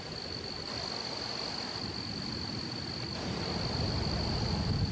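Steady, unbroken high-pitched insect trill, over a faint low rumble that grows slightly toward the end.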